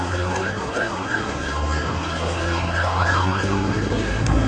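Police car siren on a fast yelp, its pitch sweeping up and down about three times a second, fading out a little over three seconds in. Heard from inside a bus, with the bus's engine droning low underneath and getting louder near the end.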